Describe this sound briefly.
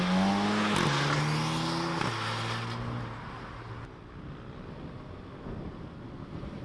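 Tuned cars pulling away hard one after another, each engine note climbing steeply in pitch under full throttle. There are about four loud runs, one of them breaking off sharply at a gear change, with quieter traffic noise between.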